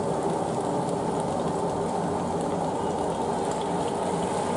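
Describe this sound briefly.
Battered chicken feet deep-frying in a wok of hot oil, a steady bubbling sizzle.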